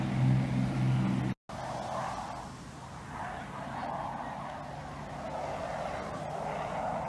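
Avro Lancaster's four Merlin piston engines droning steadily in a low pass, cut off abruptly under one and a half seconds in. A wavering, rushing noise follows.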